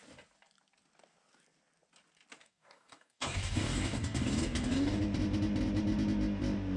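Old Ski-Doo Safari snowmobile's two-stroke engine, not run for a while, catching suddenly about three and a half seconds in after a few faint clicks and running loudly, its revs sagging toward the end.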